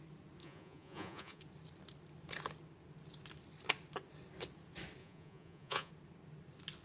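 Iceberg slime being stretched, folded and squished by hand, giving irregular sharp pops, clicks and brief crackles, the loudest pop about three and a half seconds in.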